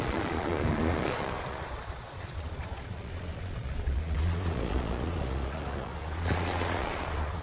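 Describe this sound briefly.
Small sea waves breaking and washing up a pebble beach.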